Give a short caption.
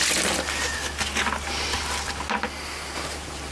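A plastic mixing tub being lifted and moved, giving scraping and handling noise.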